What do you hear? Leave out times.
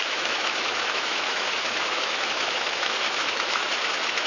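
A small waterfall, a thin stream of water splashing steadily down a mossy bank, making an even, unchanging splashing sound.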